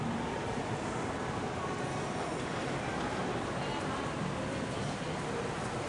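Steady rushing background noise echoing in a concrete parking garage, the kind made by traffic and rain, with faint voices mixed in.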